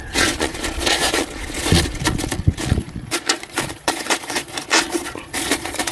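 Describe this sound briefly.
Butter paper crinkling and crackling in an irregular run of sharp crackles as a knife tip pokes holes through it.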